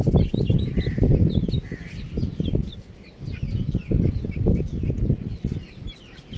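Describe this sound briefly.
Baby chicks peeping in short, scattered chirps over a loud, low rumbling noise that is the loudest sound.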